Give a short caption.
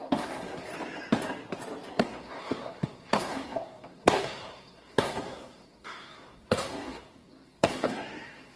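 Boxing gloves punching a hanging heavy bag: sharp thuds in quick combinations, with short pauses between the flurries.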